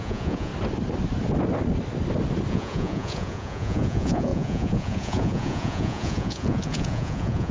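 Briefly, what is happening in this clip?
Strong wind buffeting the camera microphone in rough, rumbling gusts.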